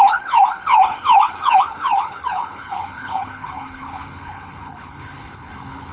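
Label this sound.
siren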